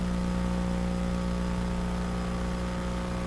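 Steady low electrical hum with a faint hiss underneath, unchanging throughout: mains hum picked up through the microphone and sound system, with no speech.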